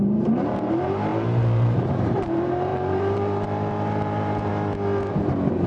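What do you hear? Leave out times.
Manual Corvette C5's 5.7-litre V8 accelerating hard from a standing start.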